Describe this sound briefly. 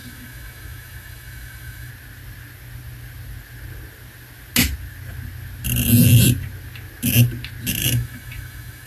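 Rifle scope elevation turret with 0.1 mrad clicks being turned by hand: a long run of small, quiet detent clicks.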